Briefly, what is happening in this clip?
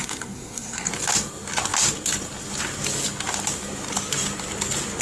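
Handling noise: scattered clicks, taps and rustling as hands sort wires and a mains power cord and plug around a plastic project box.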